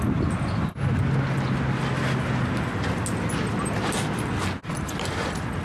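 Outdoor ambience with wind rumbling on the microphone. A low steady hum runs for a couple of seconds, and light scuffing ticks follow through the middle.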